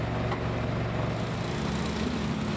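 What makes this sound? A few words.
truck engine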